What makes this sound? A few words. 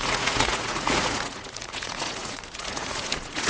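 plastic packaging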